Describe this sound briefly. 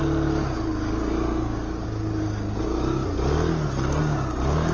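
ATV engine running under load, its pitch rising and falling again and again with the throttle, heard close up from the rider's seat.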